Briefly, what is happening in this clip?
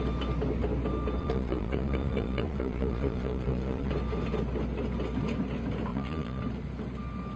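Volvo EC210D excavator's four-cylinder Volvo D5E diesel engine running with a steady low rumble.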